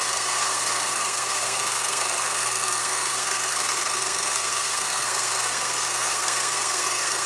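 Steady hum and hiss of a running film projector and its worn soundtrack, even and unbroken, with no separate work sounds.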